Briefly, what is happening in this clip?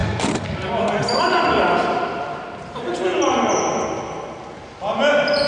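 A basketball bouncing on a hardwood gym floor, with players' voices calling out across the court, all echoing in a large sports hall.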